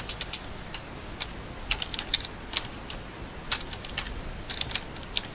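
Computer keyboard typing: faint, irregular keystrokes as code is entered.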